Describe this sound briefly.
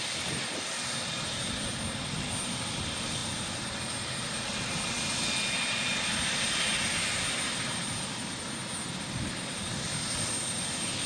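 Twin Allison C20F turboshaft engines of an AS355F2 Ecureuil 2 helicopter running on the ground with the rotors turning.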